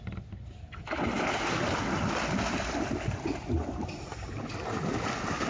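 Heavy, continuous water splashing against the side of a wooden boat, starting suddenly about a second in, as a cast net is hauled up with a large fish thrashing in it at the surface.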